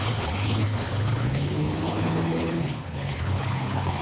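Engines of several minivans and SUVs in a demolition derby running and revving on the dirt track. One rev climbs in pitch from about one and a half seconds in, then eases off about three seconds in.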